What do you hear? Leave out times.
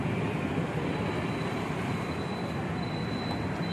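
Busy city road traffic: a steady noise of passing vehicles.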